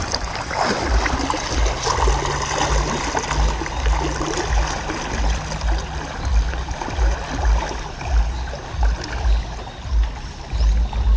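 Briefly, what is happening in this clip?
Shallow river water sloshing and trickling as a man wades through it waist-deep.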